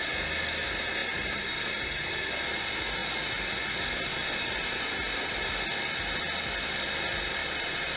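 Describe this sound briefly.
Drill press running steadily while a 3/4-inch Forstner bit bores a shallow hole into a wooden block, a constant rushing whir with no change in pitch. The sound may also include dust extraction drawing through the flexible hose aimed at the bit.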